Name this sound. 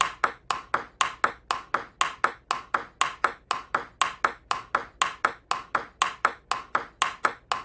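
table tennis ball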